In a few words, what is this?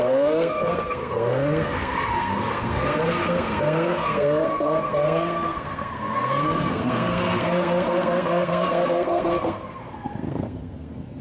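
drifting car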